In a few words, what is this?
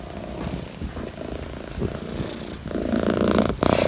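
cat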